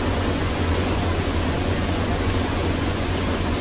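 Crickets chirring steadily, a high pulsing trill, over a steady low hum.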